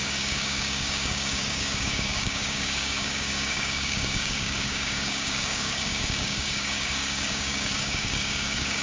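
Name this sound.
impact driver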